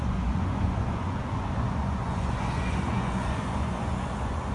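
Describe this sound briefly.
Steady low rumble of city road traffic.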